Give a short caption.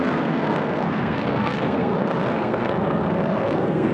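Lockheed Martin F-35 Lightning II's single Pratt & Whitney F135 jet engine passing overhead.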